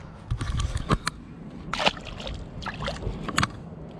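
Splashing and sharp knocks in three short clusters as a largemouth bass is released back into the water beside a small boat.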